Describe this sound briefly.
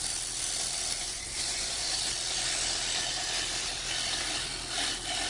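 A scroll saw running with a steady motor hum while its reverse-tooth blade cuts a fretwork pattern through a thin wooden panel. The sound drops briefly a few times.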